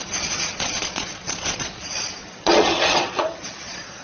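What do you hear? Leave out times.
Mustard seeds spluttering in hot cooking oil in a pan.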